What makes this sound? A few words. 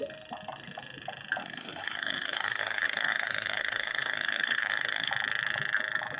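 frog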